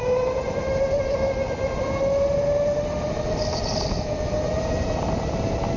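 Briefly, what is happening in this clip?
Indoor electric go-kart's motor whining at speed.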